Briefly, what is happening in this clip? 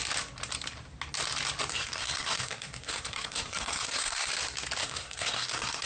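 Close-up crinkling and crackling in a dense, continuous stream, broken by a few brief pauses.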